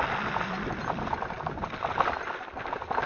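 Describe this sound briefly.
Ride noise from an electric mountain bike on a sandy, stony wash.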